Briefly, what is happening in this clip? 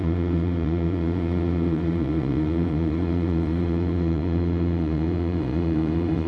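Boeing 737-800 cabin during climb, its CFM56-7B turbofans at climb power: a steady low rumble of engine and airflow with several steady humming tones over it, the buzzsaw tone of the fan.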